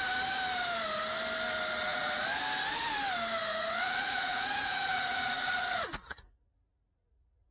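FPV quadcopter's motors and propellers whining at close range, the pitch rising and falling with throttle. About six seconds in the pitch drops sharply, there are a few knocks, and the motors stop as the drone comes down.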